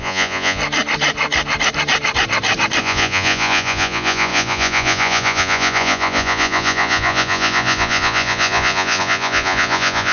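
Silky Pocketboy 130 mm folding pruning saw with a straight blade cutting through a piece of firewood, in quick, even back-and-forth strokes that stop just before the end. The short blade needs many strokes to get through.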